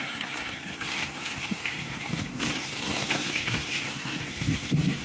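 Water spraying from a garden hose and splattering onto the ground and plants, a faint steady hiss.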